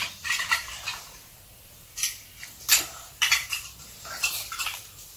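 Plastic Lego bricks faintly clicking and clattering in irregular taps as they are handled and pressed together.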